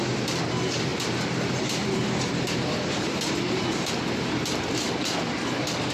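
Shopping cart rolling over a concrete store floor, its wheels and wire basket giving off a string of sharp, irregular rattling clicks over a steady low store hum.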